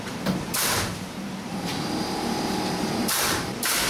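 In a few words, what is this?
power tool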